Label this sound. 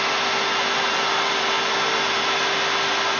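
CNC router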